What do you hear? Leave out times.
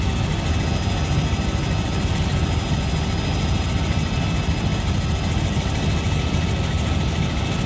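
Helicopter in flight, heard from inside the cabin: a loud, steady drone of engine and rotor with a few faint, steady high whines above it.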